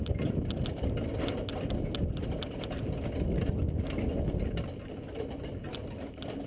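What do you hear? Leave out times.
Horse-drawn carriage rolling along a sandy trail behind a trotting horse.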